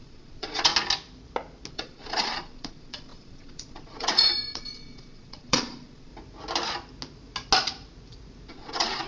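Metal bearings clattering and rattling one after another, about one every second or two, as they bounce off a chair and roll through cardboard and plastic tubes into a can, with sharp clicks in between. About four seconds in, one strikes with a bright metallic ring.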